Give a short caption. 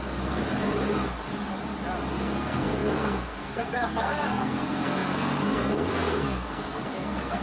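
1983 Porsche 944's 2.5-litre four-cylinder engine idling after a start, revved up and down in a series of short throttle blips to test the new shorter throttle cam.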